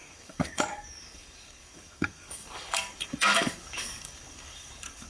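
Scattered knocks and taps of a wooden tamper packing wet sheep-manure mix into a metal brick mould, a handful of single strikes with the loudest cluster about two-thirds of the way through.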